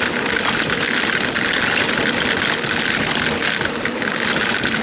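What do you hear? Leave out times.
2021 Scott Spark 970 full-suspension mountain bike running fast down a dirt trail: steady tyre and rushing-air noise, with many small knocks and rattles from the bike over bumps.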